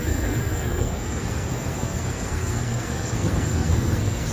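Wind buffeting the microphone as a fluctuating low rumble, with a faint steady high insect drone behind it.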